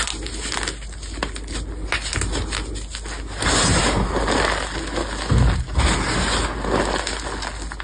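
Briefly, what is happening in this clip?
Pasted gym chalk blocks crushed and crumbled by hand: dry crunching and crackling as the hard chalk breaks between the fingers, with a softer powdery rustle of crumbs. The crunches come at irregular intervals.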